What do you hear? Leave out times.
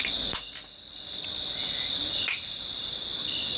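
Night-time insect chorus: a steady, high-pitched trill of several layered tones, with scattered clicks and handling rustles.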